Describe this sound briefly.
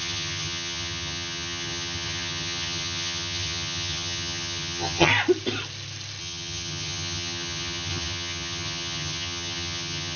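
Spiced tomato masala sizzling steadily in hot oil in a pan as it is stirred with a steel spoon, which clicks against the pan a few times. The masala is frying down until the oil separates.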